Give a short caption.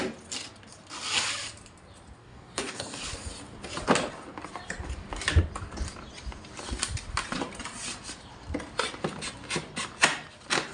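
A cardboard box and its plastic strapping being handled and opened: rustling and scraping broken by many irregular sharp clicks and knocks as the drill's hard plastic case is worked loose.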